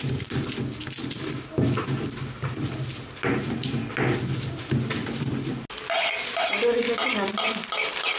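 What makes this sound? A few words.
frying meat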